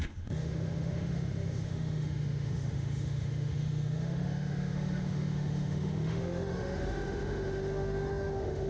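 Side-by-side UTV engine running hard at fairly steady high revs as the machine ploughs through deep water.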